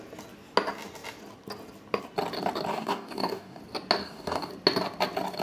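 Stone pestle grinding and scraping wet chili sambal in a stone mortar (cobek), with about four sharp knocks of stone on stone between rough rubbing strokes.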